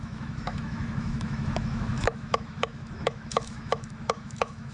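A knife chopping fish on a cutting board: a quick, uneven series of sharp strikes, about two to three a second, over a steady low rumble.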